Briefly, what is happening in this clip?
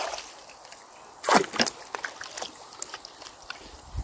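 Water splashing and sloshing in short irregular bursts as a wooden pole is jabbed and dragged through beaver-dam sticks and mud in shallow water, clearing a beaver-clogged culvert.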